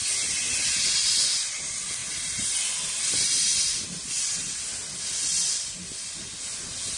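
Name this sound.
steam locomotive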